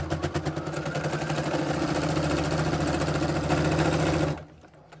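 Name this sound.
sewing machine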